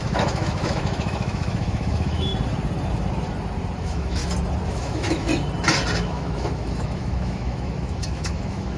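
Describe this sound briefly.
Steady low rumble of street traffic, with a few short clicks and knocks now and then.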